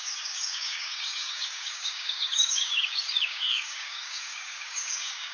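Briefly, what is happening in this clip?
Birds chirping many times over a steady hiss of ambient noise.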